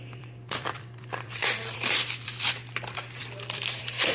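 Pokémon trading-card blister pack being torn open by hand: plastic crinkling and cardboard backing tearing in a run of short crackles, starting nearly a second in, the sharpest near the end.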